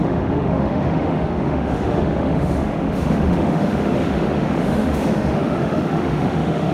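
TTC subway train pulling into the station, a loud steady rumble of the cars running over the rails as it slows. A faint high whine comes in near the end as it brakes.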